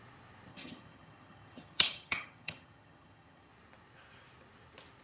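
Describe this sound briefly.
Hands slapping and clapping together during sign language: a scatter of sharp slaps.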